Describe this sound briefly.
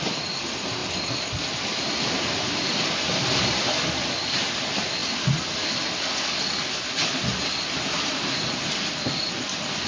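Steady rush of seawater washing around the pier.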